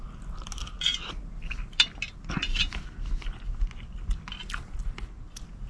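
A metal spoon scraping and clinking in an opened tin of tuna, a quiet string of small, irregular clicks and scrapes, with some chewing.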